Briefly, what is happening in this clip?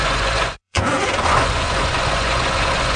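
Truck engine running steadily at idle.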